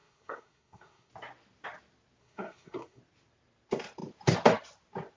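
Someone reaching for and handling craft supplies: a series of short rustles and knocks, with a louder clatter of items being moved about four seconds in.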